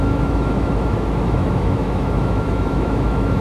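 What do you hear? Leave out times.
Steady jet airliner cabin noise in flight: engine and airflow rumble with a faint steady whine on top, unchanging throughout.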